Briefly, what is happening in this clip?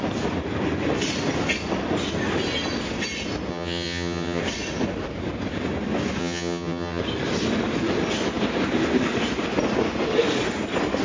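Freight cars of a CN freight train rolling past: a steady rumble and clatter of steel wheels on the rails, with brief high wheel squeals now and then.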